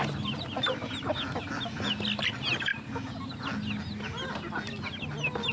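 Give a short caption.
A flock of chickens clucking and calling as they feed, with frequent sharp pecking clicks on grain and a woven basket.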